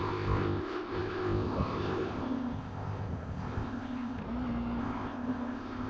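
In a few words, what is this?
motorcycle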